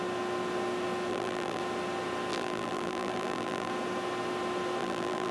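Steady hum of running shop machinery, holding a few constant tones, with a faint click about two seconds in.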